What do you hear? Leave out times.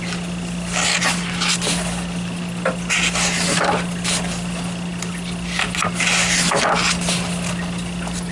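Pages of a paperback colouring book being turned and smoothed flat by hand.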